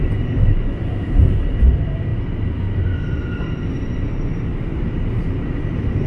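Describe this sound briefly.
Toronto subway Line 1 train (Toronto Rocket car) running between stations, heard from inside the car: a steady low rumble of wheels on track with faint, thin wheel squeals above it.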